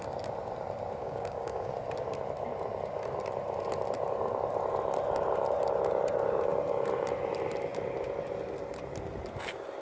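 G-scale model train coaches rolling past on garden-railway track behind an LGB E10 electric locomotive: a steady running noise with scattered light clicks, swelling to its loudest about five and a half to six and a half seconds in and then easing off.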